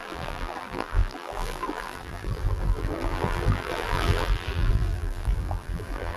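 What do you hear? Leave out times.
Wind buffeting the microphone in uneven gusts, over a rough outdoor hiss with scattered small clicks.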